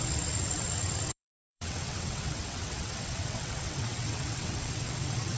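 Steady, even hiss of outdoor background noise with no animal calls. About a second in it cuts to dead silence for half a second, then comes back slightly quieter. A thin high whine heard before the break is gone after it.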